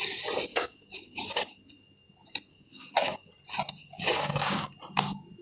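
Paper and cardboard rustling and scraping in a string of short bursts as a picture book and puzzle box are handled, with one longer rustle about halfway through.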